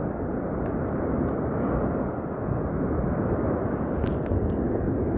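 Steady rush of surf, small waves breaking and washing up a sandy beach.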